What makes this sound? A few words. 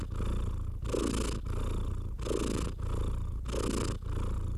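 cat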